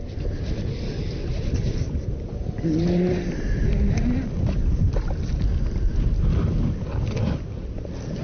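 Wind buffeting the microphone, a steady gusty low rumble, with a short vocal sound about two and a half seconds in.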